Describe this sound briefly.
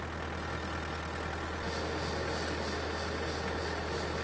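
Leafy cuttings rustling and crackling as they are pushed into a wooden bin.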